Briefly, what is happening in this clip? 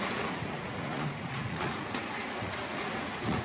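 Hard plastic wheels of a child's ride-on toy quad bike rolling over concrete, a steady rumble with a few short knocks.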